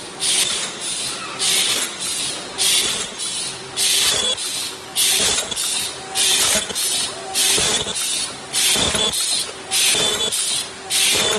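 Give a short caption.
Automatic paper bowl and bucket forming machine running at production speed.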